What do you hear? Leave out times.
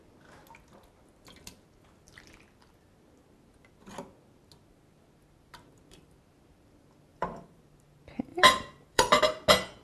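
A metal ladle clinking against a stainless steel stock pot and a ceramic bowl as soup is ladled out.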